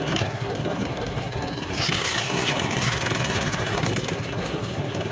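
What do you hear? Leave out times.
A tractor's diesel engine idling steadily.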